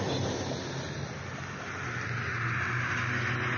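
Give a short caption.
Road traffic passing close by.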